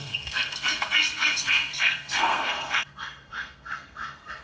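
Ducks or ducklings calling in quick repeated calls, about four to five a second, played through a laptop's speakers. The calls turn duller and quieter about three seconds in.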